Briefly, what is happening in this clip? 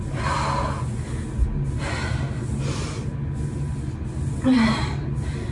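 A woman breathing hard from exertion.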